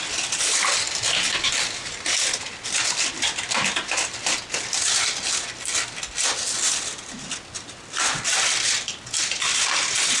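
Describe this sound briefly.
Construction paper rustling and crinkling as hands pinch and press folded paper strips onto a paper-chain loop, with scattered light clicks.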